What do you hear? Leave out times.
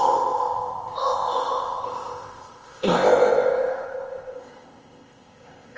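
A man's heavy, partly voiced breathing.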